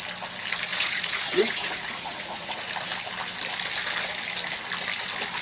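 A stream of urine pouring over a boat's side into the lake, splashing steadily on the water surface.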